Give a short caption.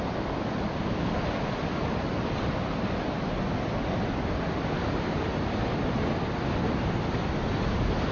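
Ocean surf breaking and washing in steadily, with strong wind blowing across the microphone.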